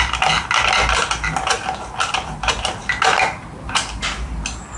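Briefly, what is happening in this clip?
Small plastic parts and screws of a 1:16 scale radio-controlled toy tractor being handled during disassembly.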